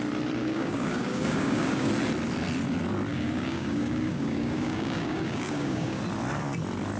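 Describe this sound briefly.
Supermoto motorcycle engines racing, revving up again and again through the gears and dropping back between shifts as the bikes pass.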